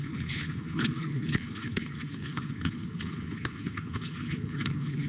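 Basketball players' shoes slapping and scuffing on an outdoor asphalt court, with a basketball bouncing: many sharp, irregular knocks. A steady low hum runs underneath.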